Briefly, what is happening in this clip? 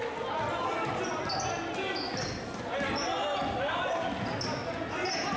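A basketball being dribbled on a hardwood gym floor, with spectators' and players' voices echoing around the hall.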